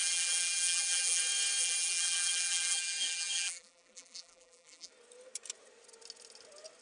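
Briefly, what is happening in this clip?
Drilling machine running with a twist drill boring holes in a metal plate.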